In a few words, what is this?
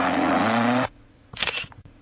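race car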